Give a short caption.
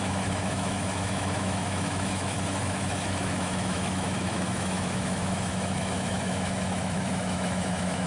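Kubota DC-95 rice combine harvester running steadily as it cuts and threshes rice: a constant engine hum over the even rush of the machinery.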